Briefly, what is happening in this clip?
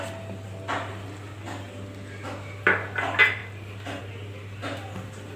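A utensil stirring a pan of boiled-down milk, scraping and clinking against the pan as the milk is curdled with vinegar.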